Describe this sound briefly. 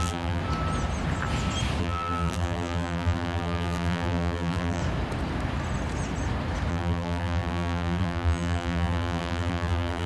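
Diesel freight locomotives running with a steady, deep rumble as the train moves slowly past.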